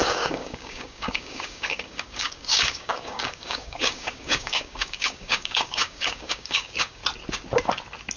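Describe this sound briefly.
Close-miked eating sounds of a man eating rice and curry with his hand: steady chewing with many short, wet clicks, and his fingers mixing rice on a steel plate.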